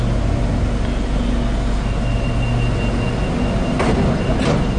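Bombardier MOVIA 456 metro train heard from inside the passenger car as it runs: a steady low rumble, with a thin steady high whine from about two seconds in. Two sharp knocks come about four seconds in and again half a second later.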